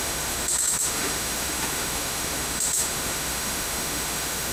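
A few faint clicks at a computer, from its keys or mouse buttons: a quick run of four about three-quarters of a second in and two more near three seconds, over a low steady hum.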